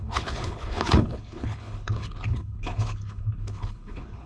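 Small cardboard box being opened by hand: flaps and card scraping and rustling, with irregular taps and clicks, the sharpest one about a second in.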